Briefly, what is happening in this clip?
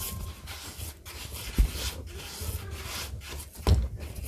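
Hands kneading dough on a floured plastic cutting board: irregular soft thuds and rubbing scuffs as the dough is pressed, folded and pushed against the board.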